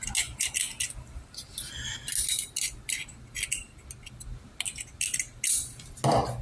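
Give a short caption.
Spyderco Military 2 folding knife being worked open and closed as its pivot is oiled: many irregular sharp clicks of the blade and lock, with short rasping sounds between them.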